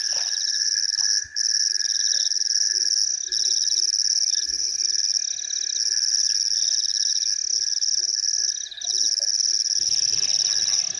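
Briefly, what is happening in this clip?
Night chorus of frogs and insects at a waterhole.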